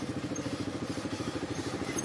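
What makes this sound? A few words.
ATV engine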